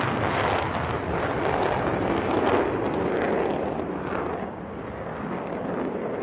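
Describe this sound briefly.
Rockwell B-1B Lancer bomber taking off and climbing past, its four General Electric F101 turbofans making a loud rushing jet noise.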